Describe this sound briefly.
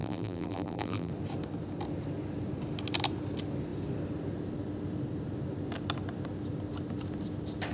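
Scattered light clicks and taps over a steady low hum.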